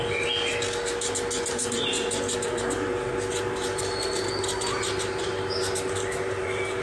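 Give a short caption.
Felt-tip marker scratching on a coloring-book page in many quick back-and-forth strokes, with a few faint high chirps mixed in, over a steady low hum.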